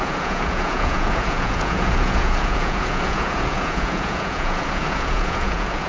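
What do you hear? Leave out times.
Car driving in a heavy downpour: a loud, dense hiss of rain and tyre spray over low road rumble.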